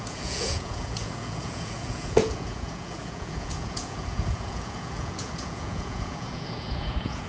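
Plastic clicks of a Pyraminx puzzle being turned by hand: a few sharp, scattered clicks, the loudest about two and a half seconds in, over a steady low background rumble.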